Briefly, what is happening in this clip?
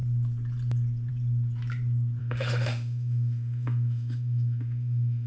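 Water poured from a plastic bottle through a funnel into a plastic bucket.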